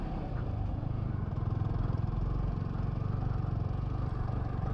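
Yamaha R15 V3's single-cylinder engine running steadily.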